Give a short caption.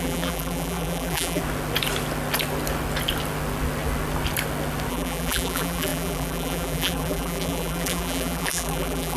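Eating by hand.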